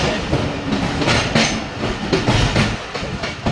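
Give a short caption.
Passenger train running at speed, heard from on board: a steady rumble of wheels on track with frequent sharp clicks and knocks as the wheels pass over rail joints.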